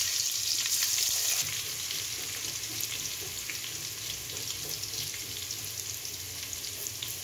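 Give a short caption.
Hot oil sizzling and crackling in a steel pot as chopped garlic and dried red chillies fry.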